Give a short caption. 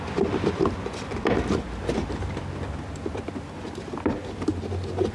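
Plastic cover of an Audi Q7's cabin air filter housing being fitted into place.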